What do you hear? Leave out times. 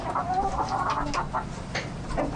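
Laying hens clucking in bouts. Light clicks come throughout as eggs are gathered from the nest boxes into a wire basket.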